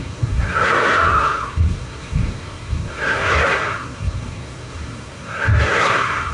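A woman's forceful breaths out through the mouth, three short soft hisses about two and a half seconds apart: deep exhales on each crunch lift of a Pilates ab exercise.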